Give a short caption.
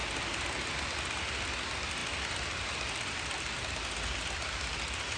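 HO scale model freight cars rolling past on the track, a steady rolling clatter of many small metal wheels on the rails.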